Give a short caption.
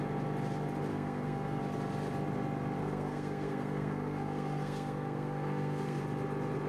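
Electric vibrating table running with a steady, unchanging hum, shaking plastic moulds of wet concrete to compact the mix for curb stones.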